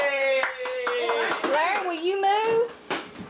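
A high-pitched child's voice holding one long, slowly falling vocal sound, then a second wavering call. Two short knocks follow near the end.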